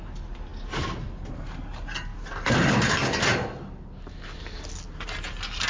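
Scrap metal being handled and shifted on a loaded trailer: a loud burst of clatter lasting almost a second about two and a half seconds in, then lighter clinks near the end as metal bed-frame rails are picked up.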